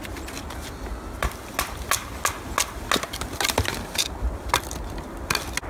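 Wooden baton striking the spine of a JaktKit KNV2 fixed-blade knife to split a stick (batoning): six sharp knocks, about three a second, starting about a second in, followed by a few lighter, irregular knocks and clicks.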